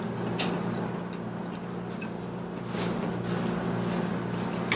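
Pizza being eaten: chewing with three short sharp mouth smacks or clicks, the last near the end the loudest, over a steady low hum.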